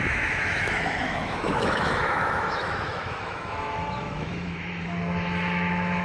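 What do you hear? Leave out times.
Diesel freight locomotive air horn sounding the grade-crossing signal as the train approaches: two long blasts, a short one.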